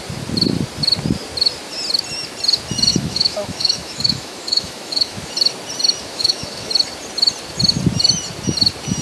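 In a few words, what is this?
insect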